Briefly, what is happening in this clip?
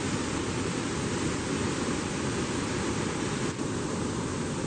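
Water pouring through a river sluice gate and churning in the pool below it: a loud, steady rushing.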